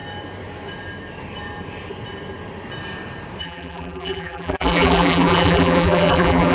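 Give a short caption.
Heavy diesel freight train rolling by, its wheels clicking regularly over rail joints, with a thin steady squeal above.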